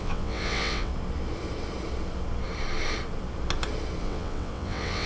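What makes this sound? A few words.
breathing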